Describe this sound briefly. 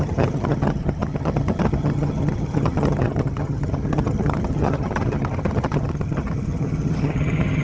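Cruiser motorcycle running steadily at road speed, heard from the bike itself with wind and road noise.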